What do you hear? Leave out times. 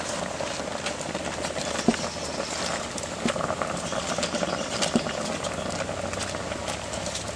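Broth simmering and bubbling in an open clay pot.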